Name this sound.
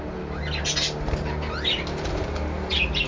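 budgerigar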